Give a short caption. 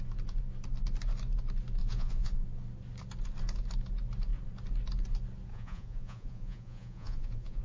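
Typing on a computer keyboard.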